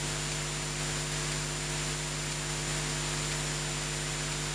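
Steady electrical hiss with a low mains hum and a faint thin high whine, unchanging throughout: line noise from an audio chain carrying no voice.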